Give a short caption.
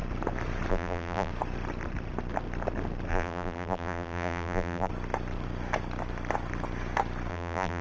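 A horse walking on a grass and dirt track.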